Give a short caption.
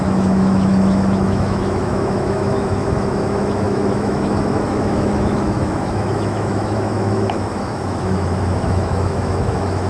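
Steady low engine-like drone with a low hum that fades in and out, over an even background hiss.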